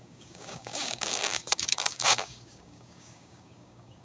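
A burst of rustling and scraping lasting about two seconds, with a few sharp crackles near its end.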